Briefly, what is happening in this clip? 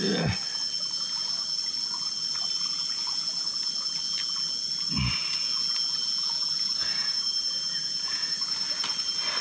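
River water splashing and trickling.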